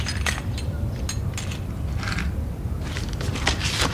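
Sheets of paper rustling as they are handled and leafed through, in a series of short bursts, over a low steady background rumble.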